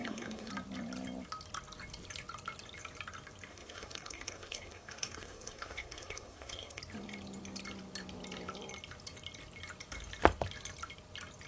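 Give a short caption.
A kitten growling low, a wary growl rather than a hiss, perhaps from being a little scared.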